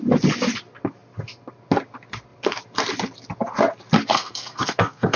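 Foil-wrapped trading card packs crinkling and a cardboard box being handled: irregular short rustles and crackles.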